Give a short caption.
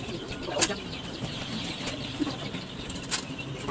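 Light clicks and knocks from a circular saw being handled and adjusted while switched off.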